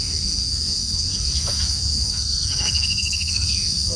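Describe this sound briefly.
A steady, high-pitched chorus of insects, crickets or similar, droning without a break over a low rumble.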